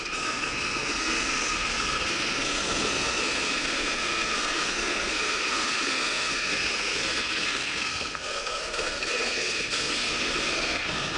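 Steady, loud rushing hiss of sliding fast over icy spring snow while snowkiting, with wind on the microphone. It eases briefly about two thirds of the way through.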